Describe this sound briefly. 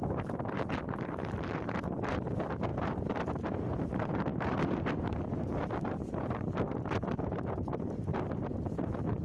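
Wind buffeting the microphone, a steady noise throughout, with crackling rustles of dry, rough grass being pushed through.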